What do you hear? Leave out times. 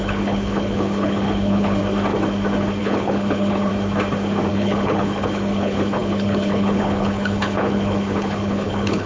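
Aldi front-load washing machine running its quick 15-minute wash cycle.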